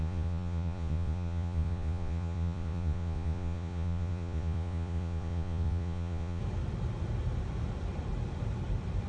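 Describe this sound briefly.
Steady low rumble of a truck driving, heard from inside the cab: engine and road noise.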